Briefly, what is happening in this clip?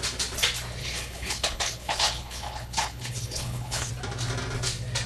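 Scattered light clicks and taps of small soap coffee-bean toppers being handled and pressed onto the top of a soap loaf, over a steady low hum.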